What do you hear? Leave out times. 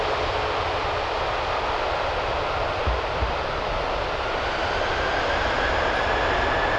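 Boeing 747-400 freighter's four jet engines at takeoff thrust, heard from behind as it starts its takeoff roll.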